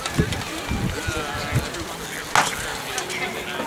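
A single sharp crack about two and a half seconds in: a rattan weapon blow landing in SCA armoured combat, with a few softer thuds of the fighters' movement before it.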